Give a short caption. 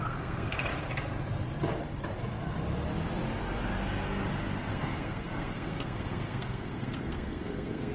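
Urban road traffic: vehicle engines running and passing in a steady low rumble.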